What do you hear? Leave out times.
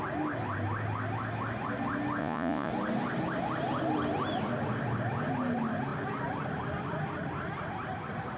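Emergency vehicle siren sounding a fast yelp.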